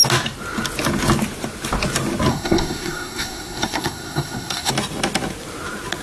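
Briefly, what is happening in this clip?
Scattered light clicks and scratching of a feeder mouse on a string scrabbling and knocking against terrarium glass.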